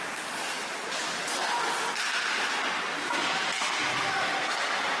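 Ice hockey game in an indoor rink: several sharp knocks of sticks and puck against the ice and boards over a steady wash of players' and spectators' voices.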